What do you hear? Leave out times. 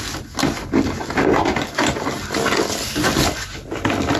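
Cardboard packaging being handled and rummaged through, with loose metal staple strips clicking and clattering as they drop onto the table.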